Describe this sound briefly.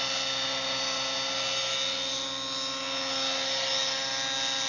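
Nitro glow engine and rotor of a T-Rex 600 RC helicopter spooling up on the ground.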